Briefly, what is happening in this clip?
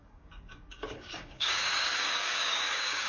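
Clicks and a sharp knock as timber is set into a pocket-hole jig.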